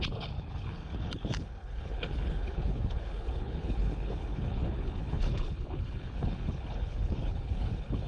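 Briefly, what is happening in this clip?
Wind rumbling over the microphone of a camera riding along on a moving bicycle.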